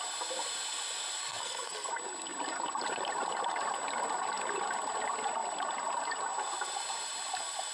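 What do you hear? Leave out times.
Scuba diver's regulator breathing underwater.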